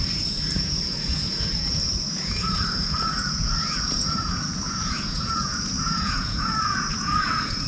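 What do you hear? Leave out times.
A steady high-pitched insect drone.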